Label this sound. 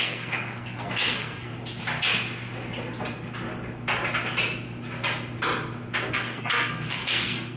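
sponge filter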